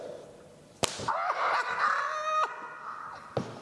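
A stretched elastic band snapping against skin with a sharp crack, followed by a drawn-out cry from the person hit, and a second, lighter snap near the end.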